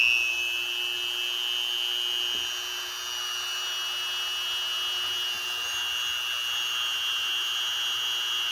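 Handheld rotary tool with a cut-off disc spinning up at the start and then running at a steady high whine. Near the end its pitch sags and it gets louder as the disc bites into the plastic RC car body.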